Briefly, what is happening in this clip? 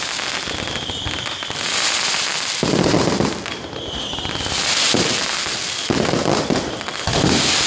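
Aerial fireworks display: a rapid string of bangs from bursting shells over continuous crackling stars.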